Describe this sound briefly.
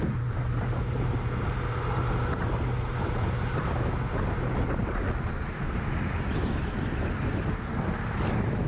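Motorcycle engine running steadily while riding at road speed, with heavy wind noise buffeting the microphone.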